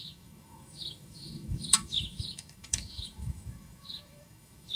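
A small bird chirping, short high notes about every half second. Two sharp clicks stand out about two and three seconds in.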